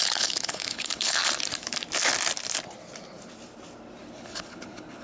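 Wrapper of an Upper Deck hockey card pack being torn open and crinkled by hand for the first few seconds. After that come only a few faint clicks as the cards are handled.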